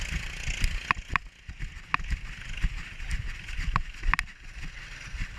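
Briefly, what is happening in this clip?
Rumbling and knocking of a dog-worn GoPro as the dog moves.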